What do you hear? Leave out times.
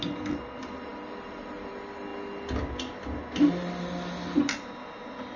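Artillery Sidewinder X2 3D printer's stepper motors whining in steady tones as the print head travels across the bed, in three separate moves, the last two shorter, with a few sharp clicks between them.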